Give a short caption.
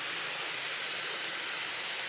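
Insect chorus: a steady, fast-pulsing high buzz.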